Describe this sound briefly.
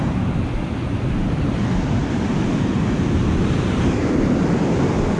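Ocean surf breaking and washing up a sandy beach, with wind rumbling on the microphone.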